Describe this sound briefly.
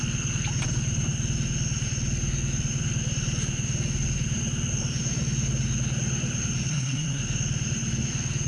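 Night insect chorus of crickets, two unbroken high trills, over the low steady hum of an idling boat motor.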